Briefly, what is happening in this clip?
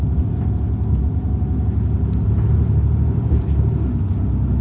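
Osaka City Bus driving along a street, heard from inside the cabin: a steady low engine and road rumble.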